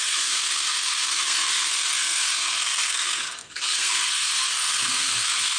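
Air ratchet running on a bolt: a steady, loud hiss with the ratcheting mechanism. It stops briefly about three seconds in, then runs again.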